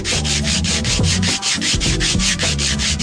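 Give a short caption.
Hand sanding: a small piece rubbed back and forth on a sheet of sandpaper laid flat.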